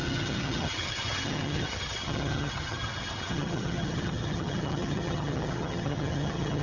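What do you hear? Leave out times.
Motorcycle engine running while riding in traffic, with wind rushing over the microphone.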